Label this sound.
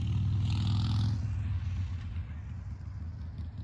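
vehicle engine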